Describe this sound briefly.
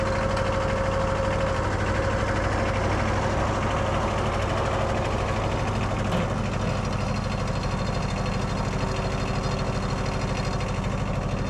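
Wood-Mizer LT15 sawmill's Kohler 17 hp diesel engine running steadily.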